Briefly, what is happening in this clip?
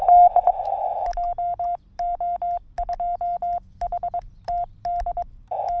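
Morse code (CW) from a Yaesu FT-818ND transceiver: one steady tone keyed on and off in dits and dahs without a break. In several stretches the signal is louder and comes with receiver hiss around it.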